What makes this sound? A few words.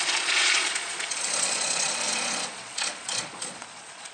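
bubbling liquid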